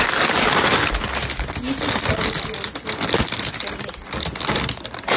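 Clear plastic cereal bag crinkling and rustling as it is handled.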